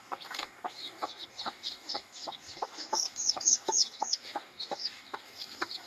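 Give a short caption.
Chicks peeping without pause in rapid, high, falling chirps.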